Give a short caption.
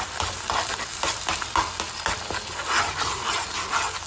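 Tomato mixture sizzling and bubbling in a frying pan, with a few single knocks.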